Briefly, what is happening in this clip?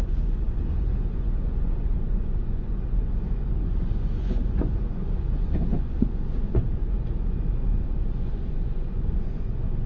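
Car road noise and engine rumble heard inside the cabin while driving on a highway.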